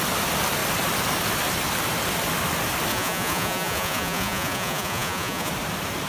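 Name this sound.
creek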